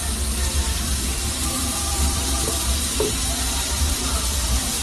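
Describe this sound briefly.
Hot dog buns spread with mayonnaise sizzling steadily in a frying pan as they toast.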